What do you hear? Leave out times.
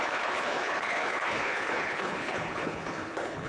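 Audience applauding and cheering, with a few whoops.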